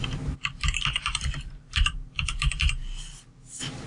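Computer keyboard typing, faint: a quick run of key clicks from about half a second in until about three seconds in, as a short word of new button text is typed.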